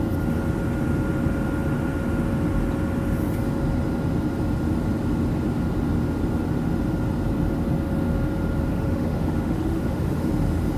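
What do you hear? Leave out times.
Cabin noise of a Boeing 737-700 in flight, heard from a window seat over the wing: the steady roar of its CFM56 turbofan engines and the airflow, with a couple of faint steady tones over it.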